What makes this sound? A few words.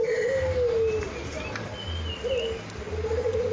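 dove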